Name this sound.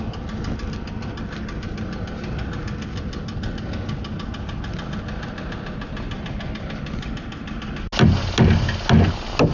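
engine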